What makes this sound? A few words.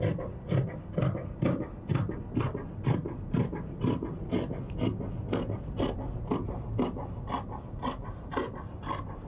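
scissors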